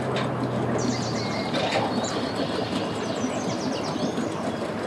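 Birds chirping in rapid runs of short high notes from about a second in, over steady outdoor background noise, with a faint low hum in the first second or so.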